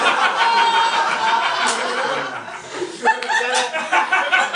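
Audience laughing.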